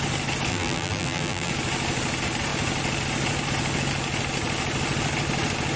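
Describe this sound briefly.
Sawmill band saw running with a steady machine hum while its blade cuts a log into slabs.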